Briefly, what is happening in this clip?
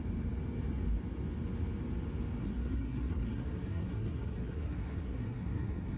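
Airliner's jet engines at takeoff thrust with the rumble of the wheels on the runway, heard from inside the passenger cabin during the takeoff roll. The noise stays steady and loud, easing slightly in the later part as the plane lifts off and climbs.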